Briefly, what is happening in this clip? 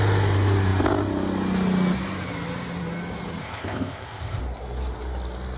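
Diesel semi-truck engine compression brakes (Jake brakes) firing in loud, steady, low bursts as trucks pass, in three long stretches, the pitch sliding as each truck goes by.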